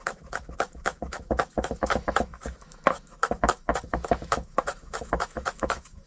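A rapid, slightly uneven run of sharp knocks, about four to five a second, continuing throughout.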